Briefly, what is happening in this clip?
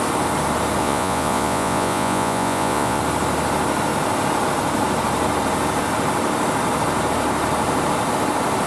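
Northern Ireland Railways Class 3000 diesel multiple unit drawing into the platform.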